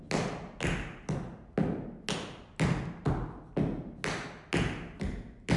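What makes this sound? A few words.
tap shoes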